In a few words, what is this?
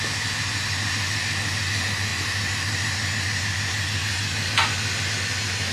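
torch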